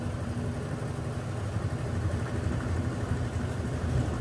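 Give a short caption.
Consul Facilite 10 kg top-load washing machine in its spin cycle, after a mechanical overhaul.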